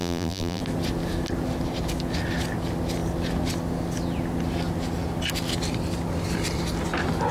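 Low, steady electrical hum with a few faint, sharp clicks scattered through it.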